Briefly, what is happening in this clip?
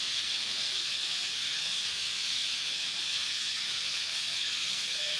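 Massed calls of a huge flock of parakeets, parrots and southern martins wheeling overhead, thousands of high-pitched calls merging into one steady, loud, hiss-like din.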